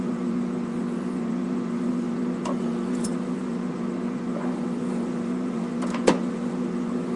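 Steady low electrical hum, with a few light clicks and knocks as a vinyl record is handled and lifted off the turntable platter; the sharpest click comes about five and a half seconds in.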